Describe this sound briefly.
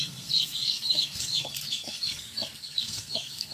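Chickens clucking and chicks peeping.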